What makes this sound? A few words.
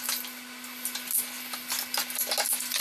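power saw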